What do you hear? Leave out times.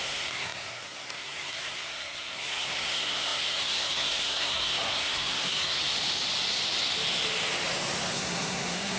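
Cars and minibuses passing on a rain-soaked road: tyres hissing through the wet asphalt, swelling and fading several times as each vehicle goes by, over heavy rain.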